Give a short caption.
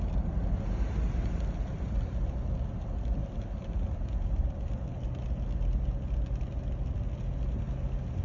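A car driving along a road: a steady low engine and road rumble.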